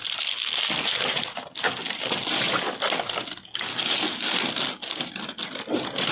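Plastic packaging and small toy accessories being handled: a continuous crinkling and rustling, broken by many small clicks and taps.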